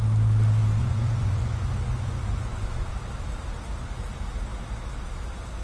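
A motor's low steady hum, fading out about two and a half seconds in and leaving a low rumble.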